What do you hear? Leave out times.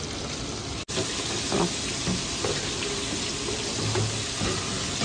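Calamari rings deep-frying in hot oil in a large stainless steel pot, a steady sizzle, with a perforated metal skimmer stirring through the oil and clinking against the pot a few times.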